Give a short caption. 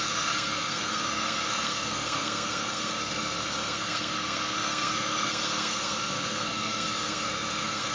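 Sawmill band saw running steadily while acacia logs are fed through it, a constant high whine over the machine's drone.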